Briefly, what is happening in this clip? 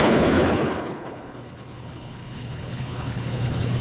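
Handgun shots from a .40 cal Smith & Wesson M&P Shield pistol in an indoor range, each with a long ringing tail.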